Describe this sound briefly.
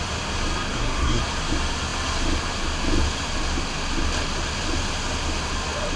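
Steady rush of water from a FlowRider surf machine's sheet wave, water pumped at speed up the ride surface, with a low rumble beneath and a couple of slight swells in loudness.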